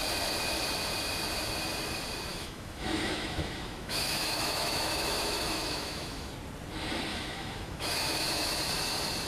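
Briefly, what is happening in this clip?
A large globe-print balloon being blown up by mouth.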